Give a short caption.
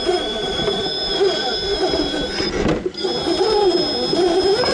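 Electric motor and gear drivetrain of an Element Enduro GSpeed RC rock crawler whining as it crawls up over rocks. A steady high whine runs under a lower whine that wavers up and down with the throttle, with scattered clicks and knocks of tyres and chassis on stone.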